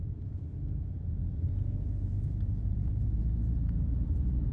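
Steady low rumble of a moving car, engine and road noise heard from inside the cabin through a phone's microphone, with a few faint ticks.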